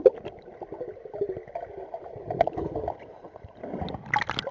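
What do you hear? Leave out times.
Underwater sound in a swimming pool: gurgling and churning water from finning players close by, broken by several sharp knocks.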